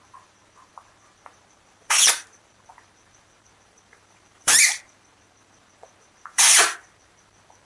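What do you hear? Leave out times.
Young infant making short breathy vocal sounds: a few soft ones early on.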